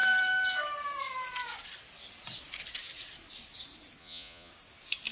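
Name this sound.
rooster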